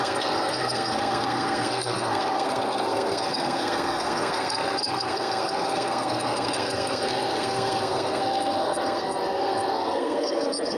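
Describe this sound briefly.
Garden railway train running: a steady electric-motor and gear whine over the rumble of the wheels on the track, heard from on board the train.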